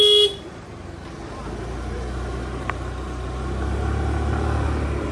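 A vehicle horn honks three times in quick succession, two short toots and a longer one, all on the same steady pitch. After it a low vehicle rumble grows louder from about one and a half seconds in.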